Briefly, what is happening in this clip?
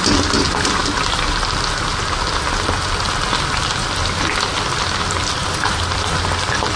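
Chopped okra frying in hot ghee in a metal pot: a steady sizzle with scattered crackles and pops. A wire-mesh skimmer stirs through the pieces and lifts them out.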